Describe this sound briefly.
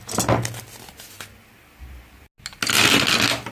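Drawing supplies handled on a wooden tabletop: scattered clicks and light knocks.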